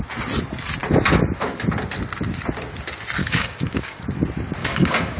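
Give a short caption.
Irregular knocks and clatter of hands and camera handling against the metal cabinet of an outdoor air-conditioning condenser unit.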